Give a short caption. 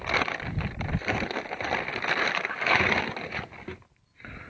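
Hands digging through clear plastic bags in a cardboard box. A few light knocks come first.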